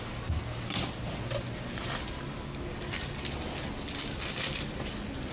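A cleaver knocking against a pineapple and the cutting board, twice in quick succession near the start, then the crackle of a thin plastic bag being opened and handled.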